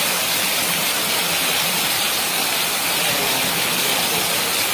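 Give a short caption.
Heavy rain falling in a steady downpour, a dense, even hiss that holds at the same loudness throughout.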